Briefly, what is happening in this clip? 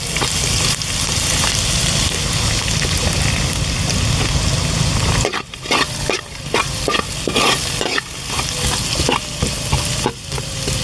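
Diced aromatics sizzling in hot oil in a metal wok.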